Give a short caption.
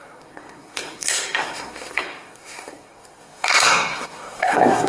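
Steel wood chisel paring and scraping the stepped end of a hardwood board, in a series of irregular scraping strokes and clicks.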